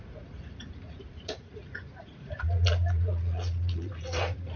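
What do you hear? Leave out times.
Close-up eating sounds of boiled dumplings (pelmeni and vareniki) with butter: soft wet chewing and lip smacks, with scattered sharp clicks from the mouth and the fork on the plate.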